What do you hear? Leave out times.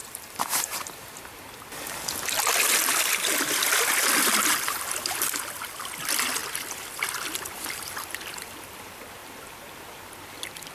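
A trout stream running steadily.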